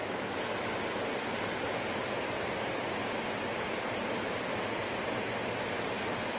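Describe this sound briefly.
Waterfall: white water falling onto rocks and into a pool, a steady, even rush.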